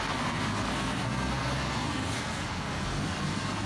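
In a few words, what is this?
truck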